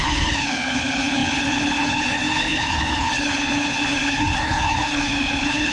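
Small FPV drone's motors and propellers whining steadily, the pitch dipping and rising a little as the throttle changes.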